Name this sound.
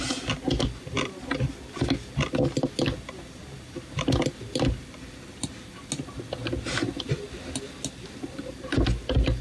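computer keyboard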